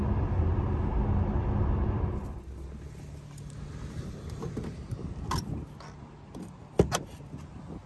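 Steady road and tyre rumble inside the cabin of an electric Tesla Model X at highway speed, cutting off suddenly about two and a half seconds in. Then a quieter outdoor scene with a few sharp clicks and knocks, the loudest about six and a half seconds in, as a Tesla Supercharger connector is handled and plugged into the car's charge port.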